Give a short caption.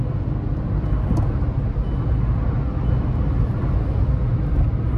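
Cabin noise of a Volkswagen sedan at highway speed.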